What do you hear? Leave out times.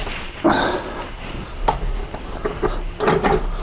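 Irregular clanks, clicks and knocks of a metal resin-casting pressure pot being handled: its clamp knobs turned and its gauge-fitted lid lifted and set down.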